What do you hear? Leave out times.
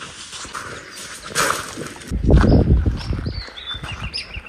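Wild birds chirping in the bush.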